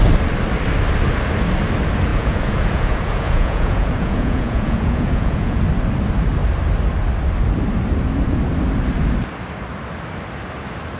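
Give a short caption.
Van cabin noise while driving on a wet road.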